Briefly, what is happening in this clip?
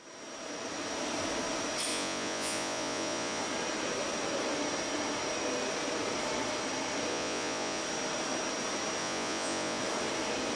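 CNC horizontal boring mill running a turning cut on a steel workpiece.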